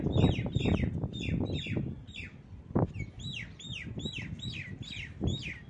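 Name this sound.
bird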